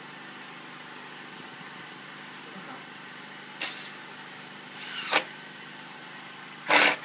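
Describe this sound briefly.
A power tool run in bursts: a short whine and burst.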